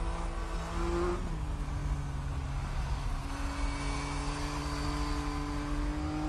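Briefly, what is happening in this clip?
2021 Yamaha MT-09's three-cylinder engine under way, its pitch rising, falling and stepping with throttle and gear changes.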